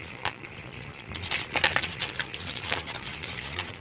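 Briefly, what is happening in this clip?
Black plastic bag crinkling and rustling in short, irregular bursts as kittens wrestle and scramble on it, over a low steady hum.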